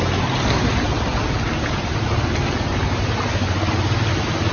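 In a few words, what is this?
motorcycle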